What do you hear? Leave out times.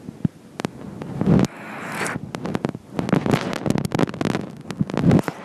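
Handling noise on a handheld camera's microphone: sparse clicks.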